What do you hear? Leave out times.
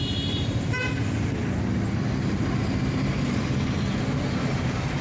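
LPG dispenser pump running steadily while filling a car's gas tank, a low, even hum.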